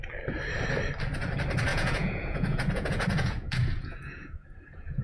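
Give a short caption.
Paintbrush scrubbing oil paint onto canvas in quick, repeated strokes.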